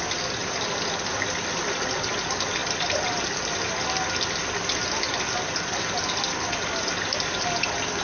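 Steady rush of running water with a constant high-pitched whine over it and a few faint clicks.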